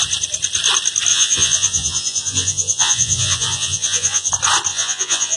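Crickets chirping steadily in a fast, even pulse, with short bursts of rustling as cats nose into a plastic bag.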